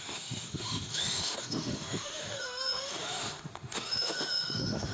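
Electric whine of an RC rock crawler's Holmes Hobbies Revolver V2 2500kv brushless motor, its pitch rising and falling with the throttle and then holding steady, over crunching of tyres on gravel and rock.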